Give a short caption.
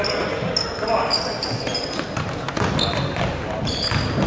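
Basketball being dribbled and bounced on a hardwood gym floor during live play, with spectators' and players' voices.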